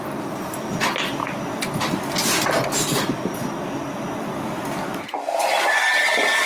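Outdoor street noise with a few sharp clicks and knocks from a cargo bike being stopped and parked on cobblestones. About five seconds in, the sound changes to a quieter indoor room as a shop door is opened, with a steady high tone.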